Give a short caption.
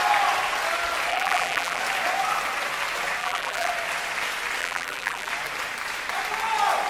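Audience applauding steadily in a concert hall.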